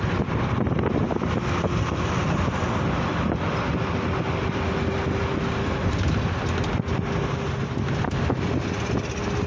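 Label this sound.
vehicle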